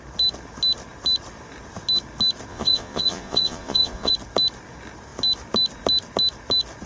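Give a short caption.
Handheld iCarsoft i930 scan tool beeping at each key press as its menu is scrolled.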